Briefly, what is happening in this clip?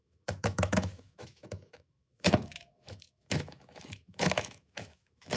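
Hands crushing and squeezing slime.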